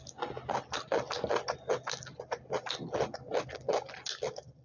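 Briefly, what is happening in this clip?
Close-miked crunching of a raw cucumber slice being bitten and chewed.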